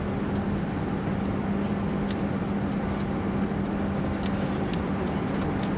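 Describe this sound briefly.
Steady cabin noise inside an Airbus A380 descending to land: an even rush of engines and airflow with a steady low hum, and faint scattered ticks.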